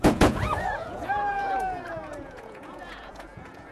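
Two sharp, loud bangs close together, then a person's drawn-out call that falls slowly in pitch.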